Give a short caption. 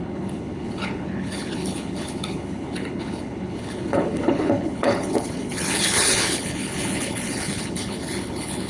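Thin plastic bags rustling and crinkling as clear plastic stands are unwrapped and handled, with a few sharp clicks of hard plastic knocking together.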